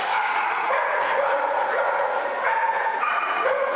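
Border collie barking and yipping without a break while running.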